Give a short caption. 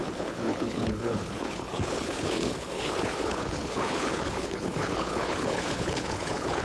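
Wind rushing over the microphone, with rustling of scrub brush as a hunter pushes through it.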